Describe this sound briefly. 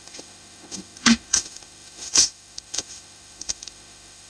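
Sharp cracks and snaps of a dry-brush wood fire as its embers are raked with a stick.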